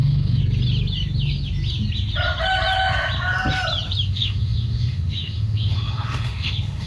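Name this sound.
rooster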